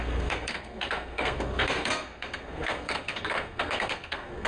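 Air hockey puck clacking off the players' mallets and the table's rails in quick, irregular strikes during a fast rally.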